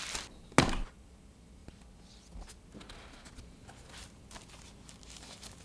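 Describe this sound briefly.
Cardboard packaging of a DJI RSC 2 gimbal box being unboxed.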